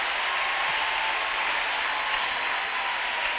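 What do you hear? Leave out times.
Church congregation applauding, with scattered voices in the crowd.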